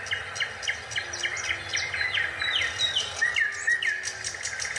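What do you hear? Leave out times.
Several birds chirping and singing at once, with overlapping chirps, whistles and rapid trills throughout, over a steady low background hum.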